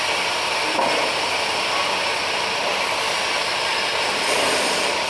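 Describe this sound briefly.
Metal-cutting band saw running steadily while cutting through metal stock.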